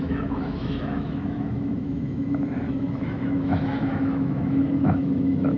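Low, steady droning hum from the film's soundtrack, with faint scattered higher sounds over it, growing slightly louder in the second half.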